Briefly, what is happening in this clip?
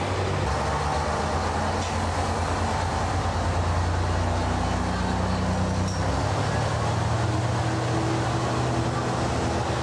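JR West KiHa 187 diesel express railcar pulling out of the station, its diesel engines running and their note rising in steps as it accelerates.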